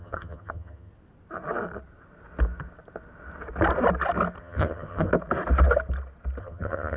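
Water sounds from a kayak's deck camera as a capsized kayak is rolled back upright: muffled sloshing and knocks underwater, then loud splashing and water pouring off the deck as the bow breaks the surface, about halfway through.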